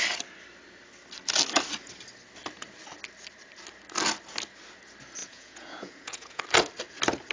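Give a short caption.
Taped cardboard box being opened by hand.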